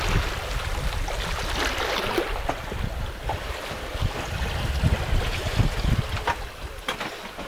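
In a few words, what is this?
wind and water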